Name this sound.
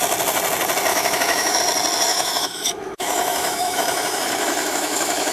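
band saw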